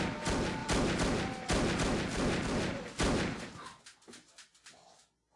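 Rapid pistol gunfire, a long string of shots about two a second, then fainter scattered cracks that die away about five seconds in.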